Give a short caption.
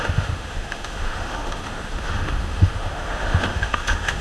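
Rowing shell paddling light on choppy water.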